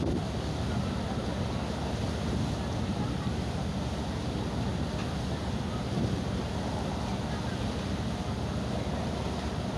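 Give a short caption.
Steady rushing and splashing of a boat's wake churning river water, with wind buffeting the microphone.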